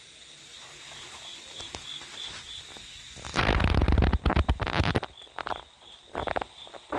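Loud crackling rustle of leaves and stems being brushed and pushed aside: one long burst a few seconds in, then three shorter ones. Under it a cricket chirps steadily.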